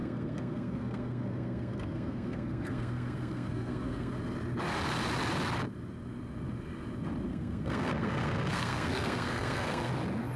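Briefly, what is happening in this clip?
Propeller engine of a skydiving jump plane, a steady low drone heard from inside the cabin.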